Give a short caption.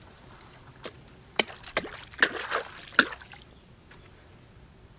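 Wooden canoe being pushed through mangrove branches.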